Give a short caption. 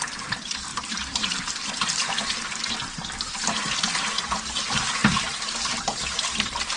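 Water left in the house supply pipe pouring and splashing into a plastic bucket as the pressure reducing valve's union is unscrewed, with a few knocks along the way.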